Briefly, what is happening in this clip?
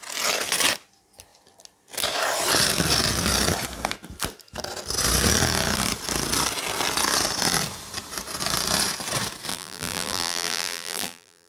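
Plastic wrap and packing tape being torn off a cardboard box in irregular bursts, with cardboard scraping as the box is opened and plastic packaging rustling.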